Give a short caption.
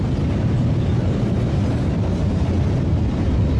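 Intermodal freight train's double-stack container well cars and trailer flatcars rolling past, a steady, loud rumble of steel wheels on the rails.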